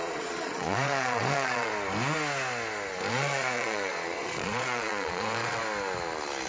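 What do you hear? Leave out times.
Two-stroke chainsaw engine revved again and again.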